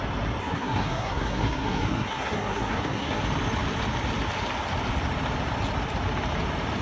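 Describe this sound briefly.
Heavy-haul diesel truck pulling a long oversize trailer slowly past.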